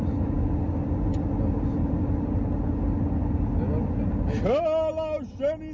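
Loud, steady rumble of a moving car heard from inside the cabin; near the end a man starts singing loudly in long held notes.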